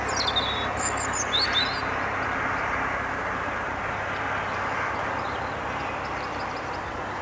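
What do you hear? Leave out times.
Small birds chirping in short bursts, several times, over a steady background rush of noise that slowly fades.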